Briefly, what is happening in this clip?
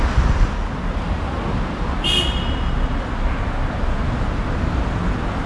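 City street traffic: cars and other vehicles passing along a busy boulevard in a steady rumble, with a brief high chirp late on.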